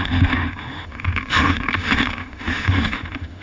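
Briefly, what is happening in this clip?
Handling noise from an action camera being carried and moved about.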